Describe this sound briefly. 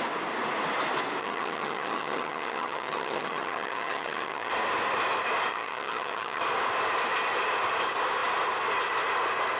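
Passenger train carriages rolling past a station platform at close range: a steady rumble and rattle of the train, with occasional clicks of the wheels over rail joints.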